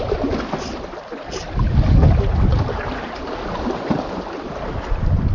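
Wind buffeting the microphone in gusts over the wash of choppy sea water against shore rocks, with two brief high ticks about half a second in.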